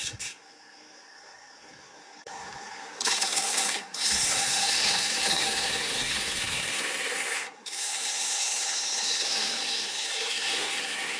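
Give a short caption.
A hand-held turning chisel cutting a spinning wooden blank on a wood lathe.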